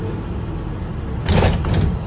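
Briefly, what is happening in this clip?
Car driving on the road.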